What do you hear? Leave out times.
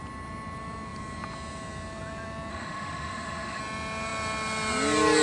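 Model airplane's two-stroke glow engine (OS 25FX on a Sonic High Wing 25) droning steadily in flight, growing louder as the plane comes in.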